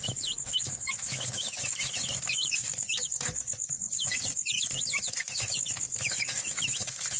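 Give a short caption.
Young chicks peeping over and over in short chirps, with rustling and scratching of their feet and wings on paper. A steady, pulsing high whine runs underneath.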